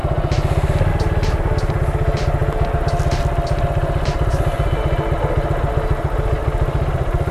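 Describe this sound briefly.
Motorcycle engine idling steadily at a standstill, a low even pulsing, with scattered light clicks over it.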